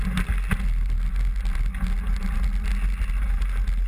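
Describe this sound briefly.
A mountain bike riding down a forest trail, heard through a handlebar-mounted camera: a steady rumble from the tyres on dirt and leaves, frequent rattles and clicks from the bike, and wind buffeting the microphone.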